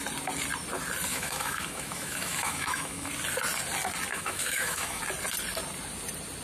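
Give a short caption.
Metal spoon stirring thin rice-flour batter in a bowl: faint, irregular clinks and scrapes of the spoon against the bowl.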